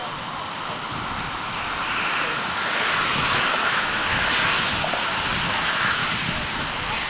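Rushing noise of a passing vehicle, swelling from about one and a half seconds in, loudest around the middle, then fading.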